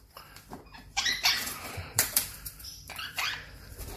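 A monk parakeet giving a few short, scratchy calls, starting about a second in.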